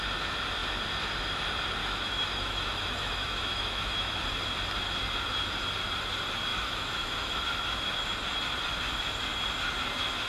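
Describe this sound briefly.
Ship's B&W two-stroke main engine running steadily at about 51 RPM, heard close beside its turbocharger: an even, loud machinery noise with a steady high whine over a low rumble.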